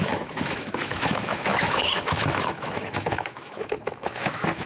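Cardboard camera packaging being handled: a black cardboard insert and inner tray slid and pulled out of the box, giving irregular taps, knocks and scraping rustles.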